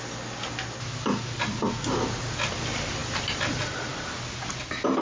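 Light, unevenly spaced clicks and taps of wine glasses and tableware being handled on a dinner table, over a faint low hum, with a louder short sound near the end.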